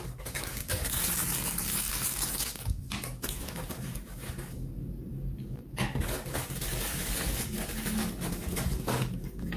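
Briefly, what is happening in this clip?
Hands unpacking a boxed mini projector: foam packing sheets and packaging rustling and crinkling, with scattered knocks and bumps as the parts are lifted out and handled.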